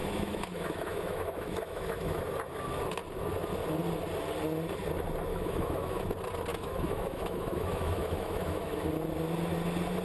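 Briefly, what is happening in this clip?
Mitsubishi Lancer Evolution X rally car's turbocharged four-cylinder engine at full pace on a gravel stage, its note climbing and falling again several times as it works through the gears. Gravel and tyre noise run under it, heard from a camera mounted on the outside of the car.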